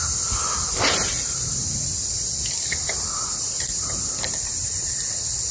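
Steady high-pitched chorus of insects, with one brief louder noise about a second in and a few faint clicks after it.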